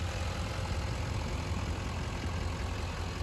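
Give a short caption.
6.6-litre LML Duramax turbo-diesel V8, emissions-deleted and fitted with a cold air intake, idling steadily, heard close up in the open engine bay.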